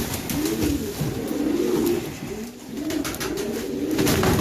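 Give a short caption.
Domestic pigeons cooing without a break, several low warbling coos overlapping. A few sharp knocks and clicks cut in now and then.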